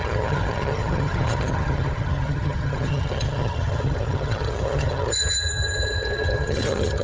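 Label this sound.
bicycle bell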